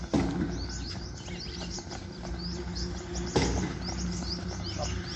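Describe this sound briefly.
Many small birds chirping in quick short calls over a steady low background rumble. Three sharp knocks break in.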